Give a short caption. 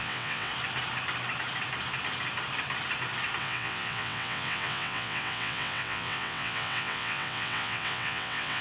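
Warping machine running steadily, winding nylon warp yarn onto a beam: a fast, even mechanical clatter over a low hum.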